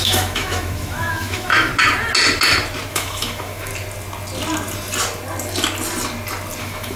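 Cutlery clinking and scraping on a plate of salad as food is picked up and eaten, with a few sharper clicks about one and a half to two and a half seconds in.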